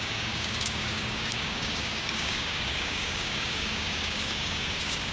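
Steady hiss of outdoor background noise with a low hum under it, without barking or voices.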